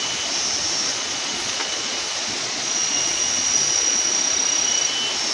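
Forest ambience: a steady background hiss with thin, high insect calls coming and going, one held for about two seconds from around two and a half seconds in.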